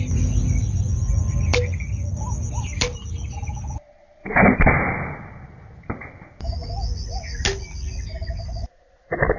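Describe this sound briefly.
Homemade bamboo slingshot gun being loaded and shot with glass marbles.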